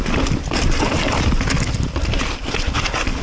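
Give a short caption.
Mountain bike clattering down a rocky trail: irregular sharp knocks and rattles from stones under the tyres and the frame shaking, over a steady low rumble.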